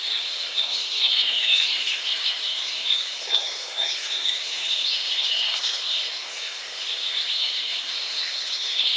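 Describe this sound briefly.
Great spotted woodpecker drumming on a dead tree.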